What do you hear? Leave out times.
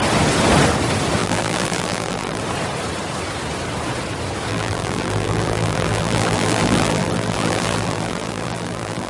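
Ocean surf breaking against a seawall.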